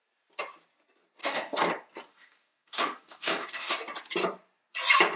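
Honda Accord's sheet-metal fuel pump access plate being lifted off the trunk floor and set down: a light click, then several bouts of metallic clinking and scraping.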